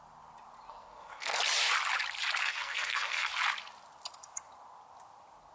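A fishing lure landing in the river with a splash about one and a half seconds in, followed by a couple of seconds of water noise, then a few faint ticks.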